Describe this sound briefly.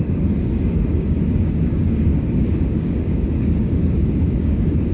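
Steady low drone of an Airbus A320's engines and airflow heard from inside the passenger cabin, with a few faint clicks.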